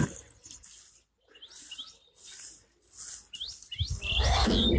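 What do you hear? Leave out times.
Small birds chirping in short rising chirps, on and off, with scattered sharp clicks.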